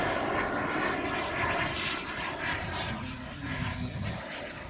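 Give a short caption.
Turbine engine of a giant-scale radio-controlled Tornado jet running at flying power during a display flypast.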